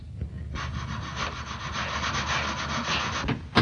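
A dry, rasping scrape that runs steadily for about three seconds with a fine, rapid grain, stopping shortly before a single sharp click near the end.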